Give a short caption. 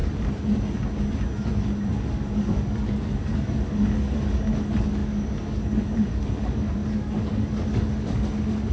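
R46 subway car running between stations, heard from inside the car: a steady rumble of wheels and motors with a low hum, and wheel clicks over the rail joints here and there.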